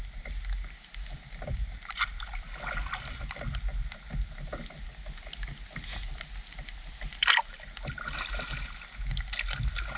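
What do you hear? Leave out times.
Water lapping and splashing against the nose of an inflatable stand-up paddleboard as it glides along, heard close up from a camera on the board, over a continuous low rumble and scattered small ticks.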